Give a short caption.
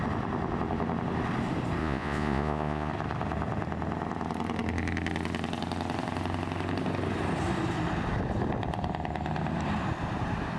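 A V8 truck driving past.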